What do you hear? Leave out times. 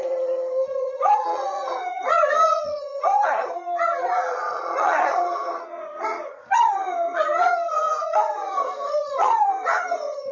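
Golden retriever howling.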